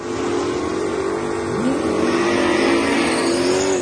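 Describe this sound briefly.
Two drag-race cars launching off the line and accelerating hard at full throttle, with loud engines held at high revs.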